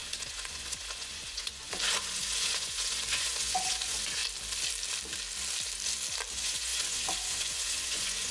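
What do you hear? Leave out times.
Hot cooking oil sizzling steadily in an enamelled pot as browned chicken pieces are lifted out and julienned ginger goes in. A wooden spoon knocks sharply against the pot a few times.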